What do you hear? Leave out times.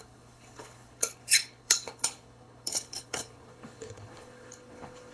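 Glass measuring cups knocking and clinking against the clear plastic bowl of a food processor as sugar is tipped in: a string of light taps.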